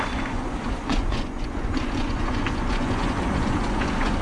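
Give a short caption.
Steady wind rush on the microphone and tyre rumble from an e-bike rolling along a forest track.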